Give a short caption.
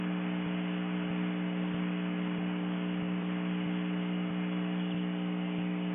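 Steady electrical hum: a constant low drone of several fixed tones with an even hiss above it, unchanging throughout.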